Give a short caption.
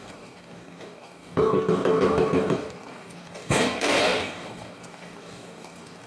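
Kitchen cooking sounds.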